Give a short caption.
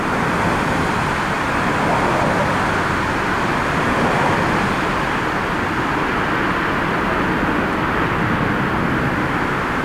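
Airbus A380's four jet engines on final approach, a steady broad rush of noise.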